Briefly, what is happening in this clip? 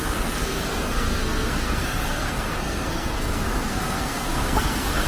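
Road traffic on a wet city street.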